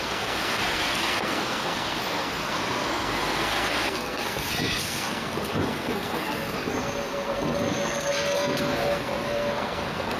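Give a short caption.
Steady city street noise, mostly passing traffic, with a few scattered knocks and clatter.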